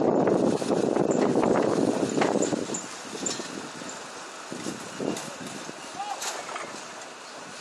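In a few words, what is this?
strand pusher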